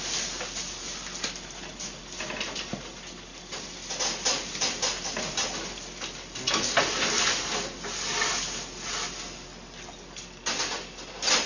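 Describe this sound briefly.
Dry hay rustling as it is handled and pushed into a wire rabbit cage, in repeated bursts, with clicks and rattles from the cage wire.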